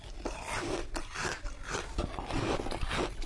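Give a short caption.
Close-up biting and chewing of a slab of frozen passion fruit ice.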